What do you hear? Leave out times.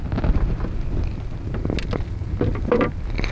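Wind buffeting the microphone, a steady low rumble, with a few short knocks and rustles scattered through it.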